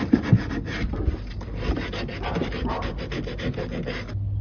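Hand sanding of a red moulded-plastic ride-on toy car's body with a yellow sanding pad, rubbed back and forth in quick repeated strokes. The sanding cuts off abruptly near the end.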